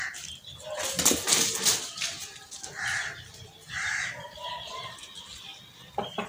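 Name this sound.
chicken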